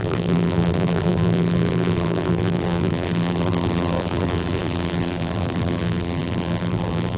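A steady low engine hum under a rushing background noise, easing off a little in the second half, with a few faint ticks.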